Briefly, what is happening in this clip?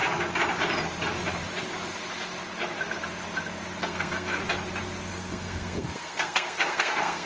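Dump truck engine running with a steady drone while the hydraulic tipper raises the loaded bed.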